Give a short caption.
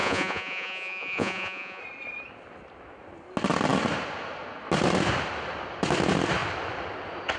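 Aerial firework shells bursting in a rapid series of about ten sharp bangs, some drawn out into longer, denser blasts.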